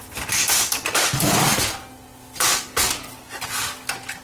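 Sharp clicks and knocks of plastic and sheet-metal parts as the front panel of a JVC S-VHS VCR is handled and fitted onto the chassis, with a short scraping rattle about one and a half seconds in.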